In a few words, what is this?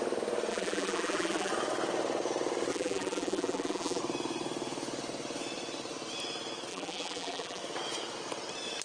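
motor vehicle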